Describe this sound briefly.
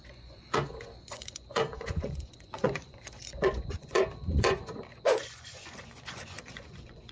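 Metal clinking and knocking as the A/C line's fitting is worked into the compressor port by hand.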